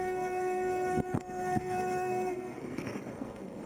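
A sumo yobidashi's chanted call of a wrestler's name, one long held note that fades out about two and a half seconds in. A few sharp knocks sound in the middle of the note.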